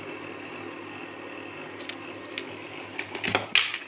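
A spoon clinking and knocking against a steel pot and kitchen containers while tea is made at an induction cooktop. There are a few light clicks about one and a half seconds in, then a burst of louder clinks and knocks near the end, over a steady background hum.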